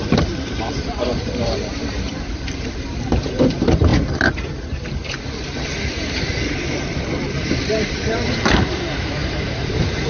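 Car trunk lid shut with a single loud thud near the end, after a few knocks and clicks about three and a half seconds in, over a steady murmur of background voices.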